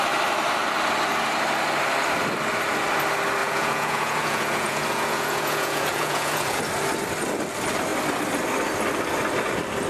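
Tractor engine running steadily as it pulls a peanut digger-inverter through the rows, with the rattle of the digger lifting and turning the vines.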